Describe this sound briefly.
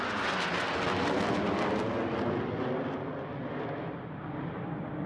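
Aircraft flying past.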